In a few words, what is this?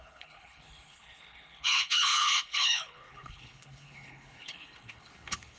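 rooster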